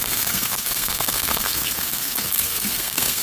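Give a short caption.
Irregular metallic clicks, taps and scrapes of hand tools and fittings as a turbocharger is bolted onto a diesel engine, over a steady hiss. The clicks come in short clusters.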